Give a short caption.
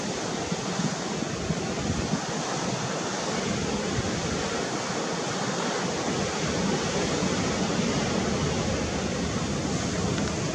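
Steady rushing noise of sea and wind.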